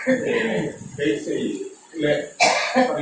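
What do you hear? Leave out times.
People talking at close range, with a throat-clearing sound among the talk.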